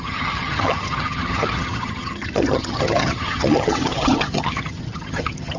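Floodwater swirling down a curbside storm drain that has just been unclogged, a steady trickling gurgle with short irregular splashes from about two and a half seconds in.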